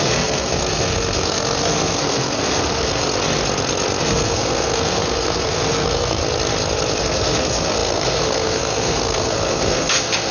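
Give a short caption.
A machine running steadily without a break.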